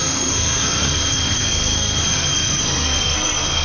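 Cordless drill running at steady speed, its 1/4-inch twist bit boring through a plywood platform: a steady high whine over a low hum.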